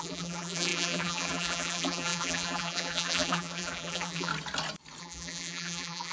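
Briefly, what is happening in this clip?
Rice being washed in a steel bowl in a steel kitchen sink.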